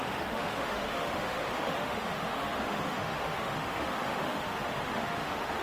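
Fast-flowing mountain stream rushing over rocks and boulders: a steady, unbroken rush of white water.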